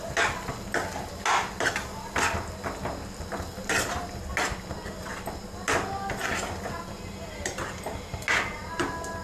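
Metal spoon stirring thick spinach-and-potato curry in a pan, clinking against the pan's sides and rim with short ringing taps about twice a second, irregular.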